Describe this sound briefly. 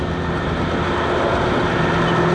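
Toro Groundsmaster 7210 zero-turn ride-on mower running steadily, its engine and rotary cutting deck making a constant hum with a wide hiss on top.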